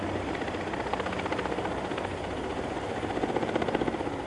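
Helicopter in flight with a load slung beneath it, its rotor beating in a rapid, steady chop that grows louder about three and a half seconds in and then eases.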